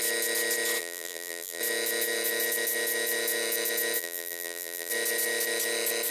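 Airbrush spraying black paint in short, quick hissing bursts, about three a second, as it dots spots onto EVA foam, with one louder burst about one and a half seconds in. A steady hum runs underneath.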